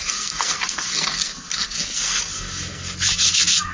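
A series of short scratchy rasps and rustles, the loudest cluster about three and a half seconds in.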